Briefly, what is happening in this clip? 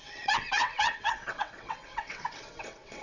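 Two women laughing hard.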